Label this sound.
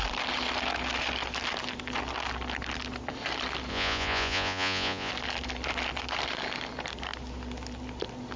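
packaging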